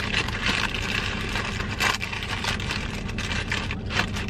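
Paper fast-food bag crinkling and rustling as it is handled and set down, with many small crackles. A faint steady hum from the car's air conditioning runs underneath.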